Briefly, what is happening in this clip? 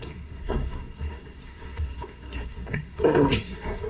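Bosch front-loading washing machine in its wash cycle.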